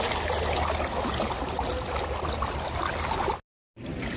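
Water splashing and trickling off kayak paddles as the kayak is paddled along. The sound cuts out completely for a moment about three and a half seconds in.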